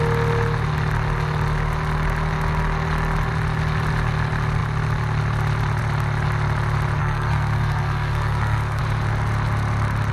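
Motorcycle engine running at a steady cruising pace, heard from the bike itself, with wind and road noise over it.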